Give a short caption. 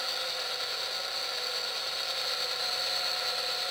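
Digitrax sound decoder in a Kato SD70MAC model locomotive playing a diesel locomotive's air compressor sound over the running engine, through its Soundtraxx Mega Bass speaker. A steady mechanical sound with no deep bass.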